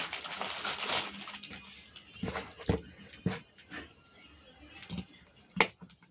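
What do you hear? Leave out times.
Plastic wrap and a nylon carry bag rustling and crinkling as a tripod is pulled out and handled, with scattered sharp clicks and knocks of the tripod's parts.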